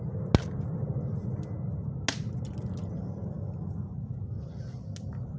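Flint knapping: a hand-held hammerstone striking a piece of flint, giving two sharp cracks almost two seconds apart, followed by a few fainter clicks.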